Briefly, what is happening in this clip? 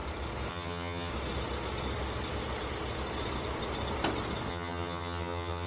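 A truck engine running steadily, a low rumble under an even hiss.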